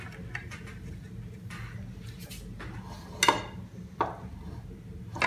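Metal table knife scraping and clinking against a ceramic bowl while scooping chicken-mayonnaise mixture, with a few sharp clinks, the loudest about three and a half seconds in.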